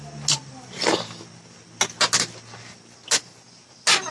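Close-up eating sounds of rice being eaten by hand from a steel plate: about seven short, sharp clicks and smacks at irregular gaps.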